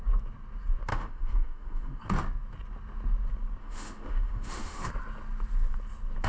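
Plastic wheelie bin being wheeled over tarmac and handled at the back of a bin lorry, with several sharp knocks and rattles as the bin and a bin bag are moved. Under it, a steady low rumble and hum from the lorry running.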